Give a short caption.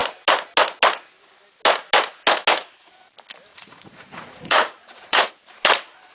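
Pistol fired rapidly in a USPSA course of fire.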